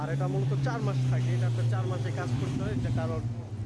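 A man talking over the steady low hum of a nearby motor vehicle engine running.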